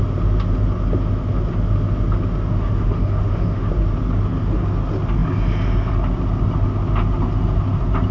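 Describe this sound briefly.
Miele W 5873 WPS front-loading washing machine in its wash phase, the drum turning a wet load of dark laundry. A steady low hum runs throughout.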